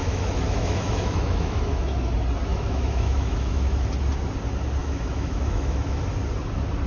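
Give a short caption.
Steady engine drone and road noise of a truck under way, heard inside its cab: a deep, unbroken low rumble.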